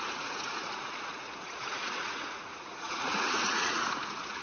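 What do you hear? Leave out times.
Ocean waves washing against rocks.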